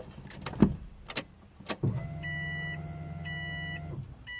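Ignition key clicking, then a steady electric hum for about two seconds as the DeatschWerks DW300 in-tank fuel pump primes at key-on. A dashboard warning chime beeps three times, about once a second.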